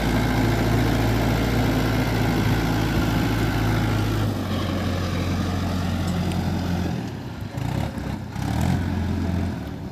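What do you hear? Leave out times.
Mahindra Arjun Novo tractor's diesel engine running as it works through deep mud.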